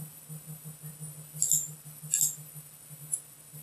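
A few soft computer mouse clicks in near silence: two quick pairs of clicks in the middle and a single faint click near the end.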